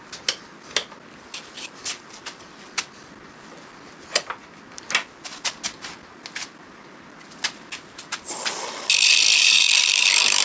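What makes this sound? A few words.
wood lathe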